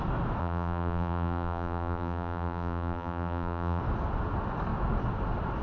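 Steady road and tyre noise with the car's engine hum, heard from inside the cabin while cruising at freeway speed.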